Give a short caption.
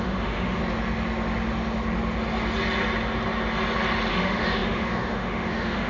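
Goodyear Zeppelin NT airship flying overhead, its propeller engines making a steady drone with one low held tone.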